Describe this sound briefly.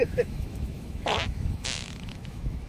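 Farting from a man with an upset stomach.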